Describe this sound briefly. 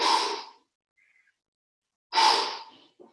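A man breathing out hard through the mouth in rhythm with push-ups.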